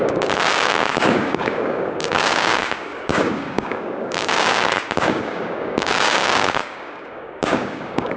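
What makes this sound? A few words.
firework battery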